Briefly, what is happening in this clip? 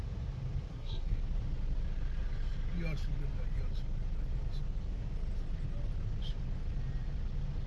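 Steady low rumble of a car's engine and tyres heard from inside the cabin while driving slowly through busy street traffic. Brief voices and short horn toots from the street sound over it.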